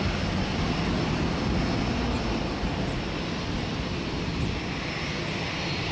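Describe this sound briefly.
Jet engines of an Airbus A330-900neo (Rolls-Royce Trent 7000s) running at takeoff power as the airliner climbs away.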